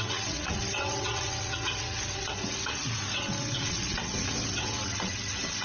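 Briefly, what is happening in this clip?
Nasi goreng (fried rice) sizzling in a black wok while a metal spatula stirs, tosses and scrapes it, with many small clacks of the spatula against the pan.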